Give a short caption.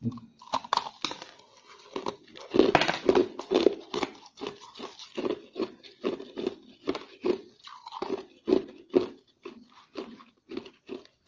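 Hard ice being bitten and chewed: a dense run of sharp crunches and cracks.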